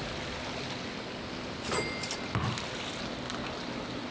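Steady rush of water from a backyard pool's rock waterfall, with a couple of sharp thuds about two seconds in from a basketball bouncing on the sport court.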